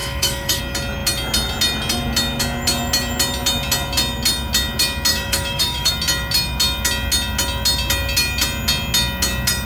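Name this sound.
crossing bell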